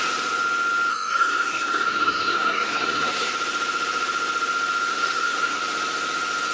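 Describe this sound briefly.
Stainless-steel commercial garlic peeling machine running through a batch of cloves.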